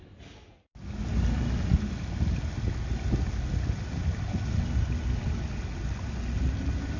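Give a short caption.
Public fountain's water jet splashing into its stone basin: a loud, steady rushing noise.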